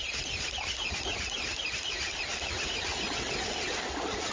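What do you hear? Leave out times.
Spinning reel being wound in, a steady whir with short breaks, under the load of a hooked juvenile hairtail pulling on the line.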